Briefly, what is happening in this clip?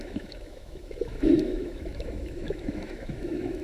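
Muffled underwater water noise heard through a submerged camera.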